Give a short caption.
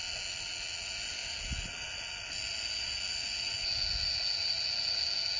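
A loud, steady, high-pitched buzzing drone.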